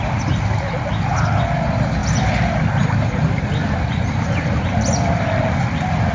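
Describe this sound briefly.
Outdoor riverbank ambience: a steady low rumble of wind on the microphone, with faint bird chirps scattered throughout.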